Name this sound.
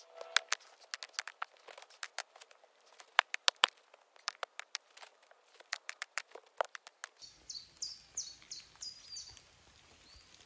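birds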